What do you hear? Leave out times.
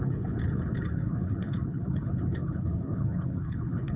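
Steady low rumble of engine and road noise heard from inside a moving car's cabin, with scattered light clicks.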